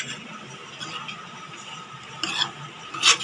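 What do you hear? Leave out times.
Metal spoon stirring grated coconut in a steel frying pan, scraping the bottom and clinking now and then against the side.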